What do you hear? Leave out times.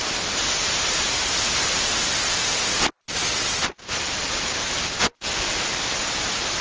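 Steady white-noise static hiss, like a detuned TV or worn VHS tape.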